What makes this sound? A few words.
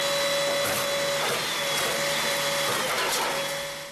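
motor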